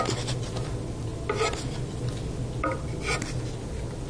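A wooden spatula scraping and tapping on the flat metal surface of an electric griddle as pancakes are turned over: about four short scrapes and knocks.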